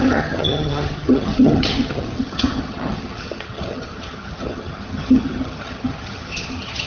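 A metal spoon taps a hen's eggshell once, sharply, to crack it. A few fainter clicks follow as the cracked shell is pried apart by hand.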